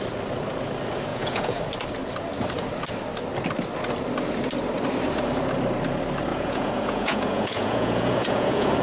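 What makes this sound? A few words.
car interior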